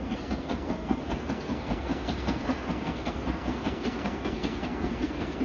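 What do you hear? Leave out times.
LMS Princess Royal class Pacific steam locomotive Princess Elizabeth working a train away, its exhaust beating in a fast, even rhythm.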